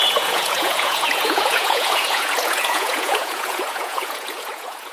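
Water trickling and babbling like a small stream, fading out near the end.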